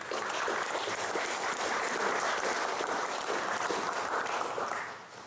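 Audience applauding, starting just after the start, holding steady and dying away near the end.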